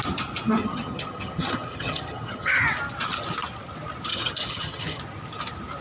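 A crow cawing once, about three seconds in, over scattered light clicks and taps.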